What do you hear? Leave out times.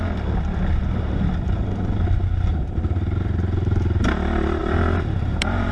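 Off-road racing motorcycle engine heard from on the bike, rising and falling with the throttle as it rides a rough wooded trail.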